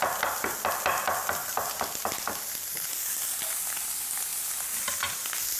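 Chef's knife rapidly chopping garlic on a wooden cutting board, about four to five strokes a second, stopping nearly two and a half seconds in. Then sausage sizzles in a frying pan as the garlic goes in, with a few light knocks.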